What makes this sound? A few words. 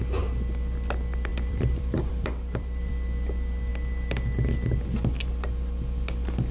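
toy train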